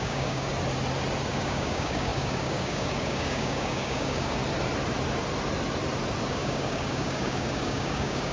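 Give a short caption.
Creek swollen with snowmelt floodwater rushing past in a steady, even wash of water noise. A steady low hum runs underneath.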